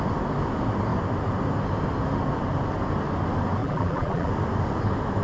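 A row of wall-mounted air-conditioning units running: a steady, loud drone, a low hum under a broad rushing noise, with no change throughout.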